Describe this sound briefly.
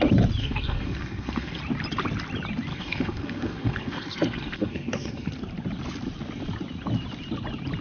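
Kayak under way on calm water: a steady low wash of water along the hull.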